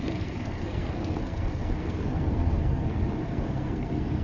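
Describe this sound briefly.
Steady low rumble and hum of a vehicle engine idling, over a street background.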